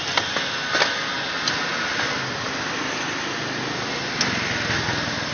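Steady hum of street traffic, with a passing vehicle swelling a little about four seconds in, and a few light clicks and clinks of utensils against a metal soup pot.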